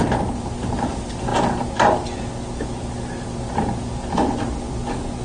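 Scattered light clicks and knocks of things being handled, the sharpest a little over one and a half seconds in, over a steady low hum.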